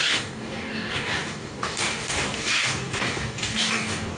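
Thick coconut-milk rendang gravy simmering in a wok, giving a few soft, irregular bubbling pops.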